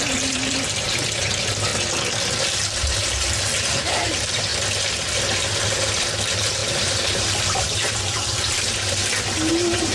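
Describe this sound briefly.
Kitchen tap running steadily into the sink while dough-covered hands are washed under it.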